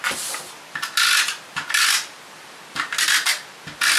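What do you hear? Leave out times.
Adhesive tape runner drawn along cardstock box flaps in about five or six short rasping strokes, laying tape on the corners before the box is assembled.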